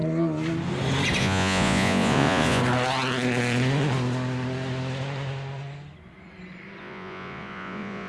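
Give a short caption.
Škoda Fabia RS Rally2's 1.6-litre turbocharged four-cylinder engine running at full attack on gravel, revving up and dropping back with each gear change as the car passes.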